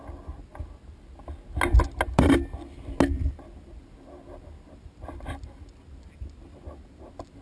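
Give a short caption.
Footsteps on rock and gravel with gear rustling, in scattered irregular steps and scuffs.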